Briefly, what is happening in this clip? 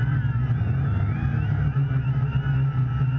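A quadcopter's electric motors and propellers whine steadily as it hovers and drifts, the pitch wavering up and down as the motor speeds adjust, over a heavy low rumble. It is heard from the camera mounted on the craft.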